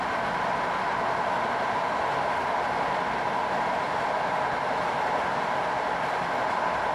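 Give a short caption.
Passenger train running at a steady speed: a continuous, even running noise from the wheels and running gear on the track.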